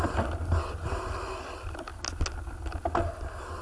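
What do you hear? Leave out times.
Mountain bike ridden along a dirt trail, heard through a rider-mounted action camera: a steady low rumble of wind and vibration.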